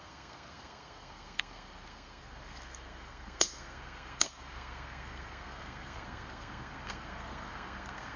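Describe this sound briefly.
Dry kindling sticks snapping and clicking as they are broken and laid. About a dozen sharp, irregular cracks sound over a steady outdoor hiss.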